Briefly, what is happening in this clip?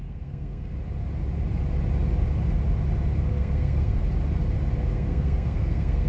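Steady low hum of idling diesel trucks.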